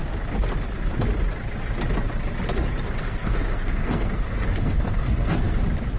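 Van engine running under load in four-wheel drive as it fords a shallow river, heard from inside the cabin, with water splashing against the body and windscreen and scattered knocks and rattles. A sharp knock stands out near the end.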